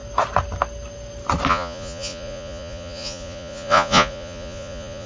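Wired ribbon being bent and pinched by hand, giving a few short crinkles and taps, the loudest near the end, over a faint steady high tone.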